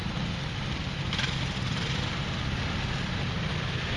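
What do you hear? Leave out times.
Engines of a group of large motor scooters running on the road.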